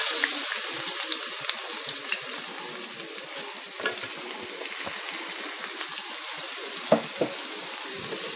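Sliced onions dropped into hot oil in a kadai (wok): a sudden sizzle as they hit the oil, then steady frying as a metal spatula stirs them, with a few short taps and scrapes of the spatula against the pan.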